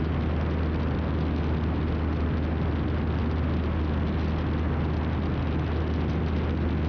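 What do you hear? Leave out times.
Cessna 152's four-cylinder piston engine running steadily, heard as a constant low drone under a loud, even rush of wind over a wing-mounted action-camera microphone.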